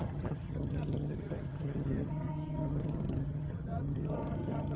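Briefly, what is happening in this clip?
Motorcycle engine running steadily as it rides through slow town traffic.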